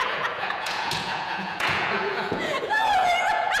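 Women laughing hard, breaking into loud, high-pitched shrieks of laughter about three seconds in, with several sharp hand claps in the first two seconds.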